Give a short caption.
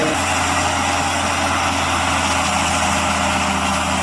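Claas Jaguar 930 self-propelled forage harvester and a New Holland tractor with forage wagon running steadily under load while chopping maize: heavy diesel engine drone over the rush of the chopper and crop blower.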